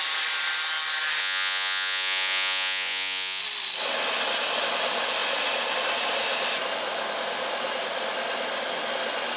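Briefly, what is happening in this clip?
Angle grinder cutting an old steel plane blade, its motor whining steadily under the hiss of the cut.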